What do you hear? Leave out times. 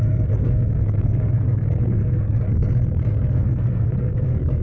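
Maruti Wagon R Stingray's engine and road noise heard inside the cabin at a steady highway cruise of about 120–140 km/h: a constant low drone.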